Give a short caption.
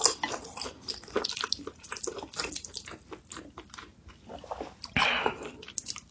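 Close-miked wet chewing and lip-smacking of black bean noodles and spicy stir-fried baby octopus: a fast, steady run of sticky clicks.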